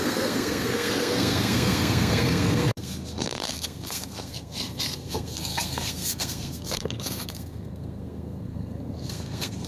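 Steady road and traffic noise that cuts off abruptly about two and a half seconds in. After the cut come quieter scattered clicks and rustling of small objects and packaging being handled in a small room.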